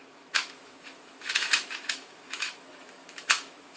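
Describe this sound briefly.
3x3 speedcube's plastic layers clicking as they are turned at speed while OLL algorithms are executed. The clicks come in quick irregular runs with short pauses between them.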